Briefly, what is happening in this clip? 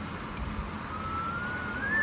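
Hurricane wind whistling: a thin high tone comes in briefly, fades.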